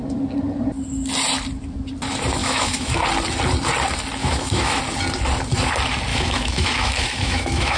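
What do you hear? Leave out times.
Gloved hands tossing raw bomdong (Korean spring cabbage) leaves with seasoning in a glass bowl: irregular leafy rustling and crunching in uneven strokes.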